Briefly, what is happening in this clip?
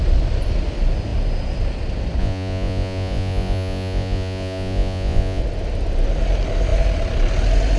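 Wind rumbling over a bike-mounted camera's microphone while riding in urban traffic.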